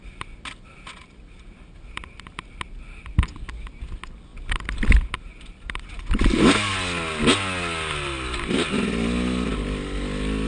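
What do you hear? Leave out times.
Scattered clicks and knocks.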